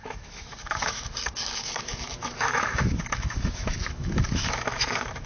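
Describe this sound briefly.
Skateboard wheels rolling over asphalt, with sharp clacks of the board hitting pavement and curb several times.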